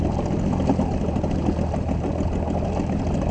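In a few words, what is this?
outboard motor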